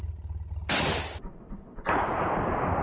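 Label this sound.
rifle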